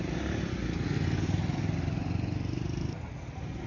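Eicher 380 tractor's three-cylinder diesel engine running under load as it pulls a trolley heavily laden with logs. Its rapid, even chug builds and then eases off about three seconds in.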